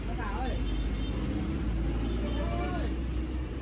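Steady low rumble of motor traffic or a vehicle engine, heaviest in the middle, with faint voices in the background.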